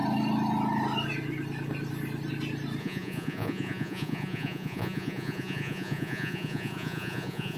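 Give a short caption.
Compact diesel tractor engine running steadily at low revs.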